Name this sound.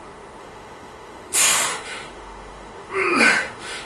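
breathing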